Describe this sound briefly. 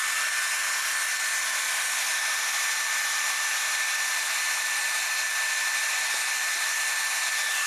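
Hair dryer switched on and blowing steadily, a constant whirring hum with airy rush, heating the heat-cure filler compound in a leather repair so that it hardens.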